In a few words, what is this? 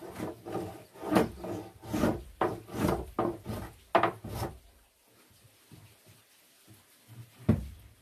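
woodworking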